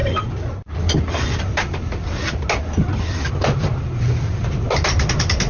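Drywall taping knife scraping and tapping against a mud pan and the gypsum board as joint compound is spread: scattered sharp clicks and scrapes, with a quick run of ticks about four and a half seconds in, over a low steady hum.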